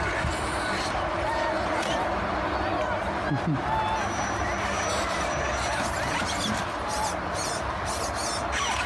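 Traxxas Summit RC crawler's brushless motor, run by a Tekin RX8 Gen2 with a 1900kv motor, giving a faint high whine that comes and goes as it crawls over rocks. This sits over a steady background hiss. A couple of short, loud voice sounds come about three and a half seconds in, with a few light knocks.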